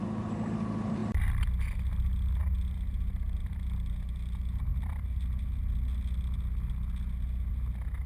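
Outboard motor of a small fibreglass skiff running steadily while the boat is under way. About a second in, the sound turns into a deeper, louder rumble heard from low in the hull, with a couple of sharp knocks near the end.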